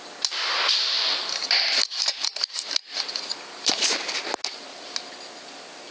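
FX Impact M3 .25 PCP air rifle firing once, a sharp crack about half a second in, followed by scuffling and then a quick run of sharp clicks and knocks over the next few seconds.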